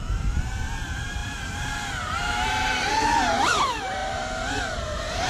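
FPV quadcopter's brushless motors and propellers whining, the pitch wavering up and down with the throttle and getting louder, with a quick swoop up and down about three and a half seconds in.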